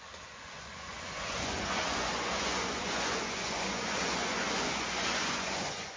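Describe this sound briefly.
Southern Class 377 electric multiple unit running through the station at speed without stopping.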